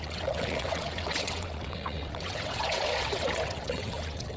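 Sea water sloshing and splashing right at the phone's microphone held on the surface, with many small splashes, drips and trickles as a swimmer moves up close.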